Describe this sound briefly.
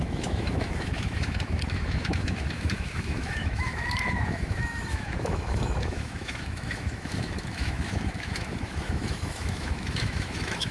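Wind rushing over a phone's microphone while riding a bicycle, a steady low rumble.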